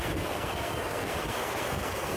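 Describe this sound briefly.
Ocean surf breaking and washing up onto a sandy beach, a steady rushing wash, with wind buffeting the phone's microphone in uneven low gusts.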